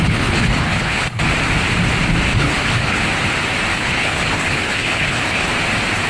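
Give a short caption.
Heavy rain pouring down steadily.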